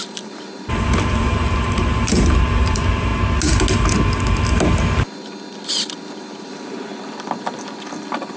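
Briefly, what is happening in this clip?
Small clicks, taps and rustles of hands working copper wires onto the screw terminals of a stacked light switch, some clicks sharp and scattered, over a faint low hum that comes and goes.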